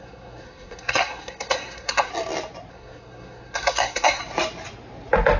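Metal spoon knocking and scraping inside an opened tin can of condensed soup, emptying it over a bowl: three bursts of sharp clinks and scrapes with a short metallic ring, the last the loudest.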